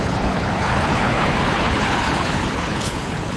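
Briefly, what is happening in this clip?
Surf breaking and washing on a sandy beach, with wind rumbling on the microphone.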